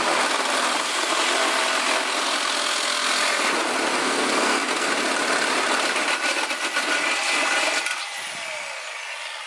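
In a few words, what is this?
reciprocating saw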